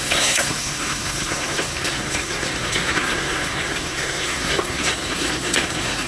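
A saucepan of broth with meat and vegetables cooking on a gas stove, a steady bubbling hiss, with a ladle clinking against the pan near the end.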